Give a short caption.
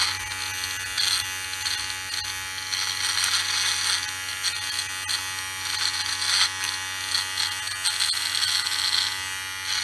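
MANSCAPED Lawn Mower 3.0 cordless body trimmer buzzing steadily as it is run through beard stubble, with an uneven crackling as the blade cuts the hairs.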